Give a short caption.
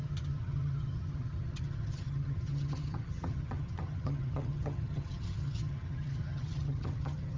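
Steady low rumble of street traffic.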